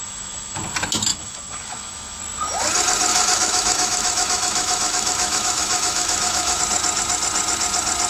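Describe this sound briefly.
Sony SLV-EZ735AZ VHS video cassette recorder's tape mechanism.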